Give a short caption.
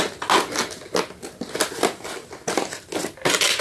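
Aluminium foil takeaway tray being handled and its card lid pressed down and crimped.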